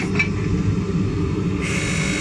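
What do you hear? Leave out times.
Electric log splitter converted to a forging press: its motor and hydraulic pump run with a steady low hum throughout.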